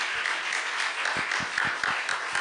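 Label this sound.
applause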